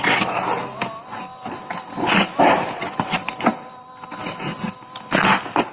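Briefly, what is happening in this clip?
Cardboard shipping box being torn open by hand: tape and flaps ripping and crackling in short irregular bursts.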